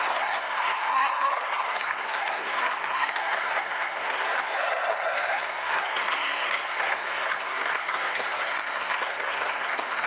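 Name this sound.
applause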